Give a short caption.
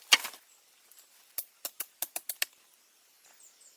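Knife work on bamboo sticks: irregular runs of sharp clicks, taps and scrapes.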